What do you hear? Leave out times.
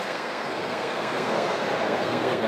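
Volleyball rally in a sports hall.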